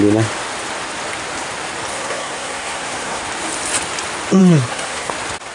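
A steady, even hiss, with a brief word spoken about four and a half seconds in; the hiss drops away abruptly near the end.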